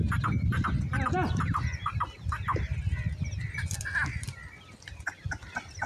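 Birds chirping and chattering, with a low wind rumble on the microphone that is heaviest for the first couple of seconds and dies away about halfway through.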